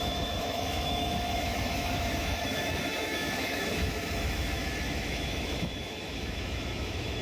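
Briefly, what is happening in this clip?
Diesel-electric locomotive and railway carriages moving slowly on the track during shunting. The engine runs under a steady rumble, with steel wheels rolling, clicking over the rails and squealing at times.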